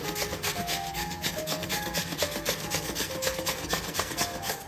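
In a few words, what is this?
box grater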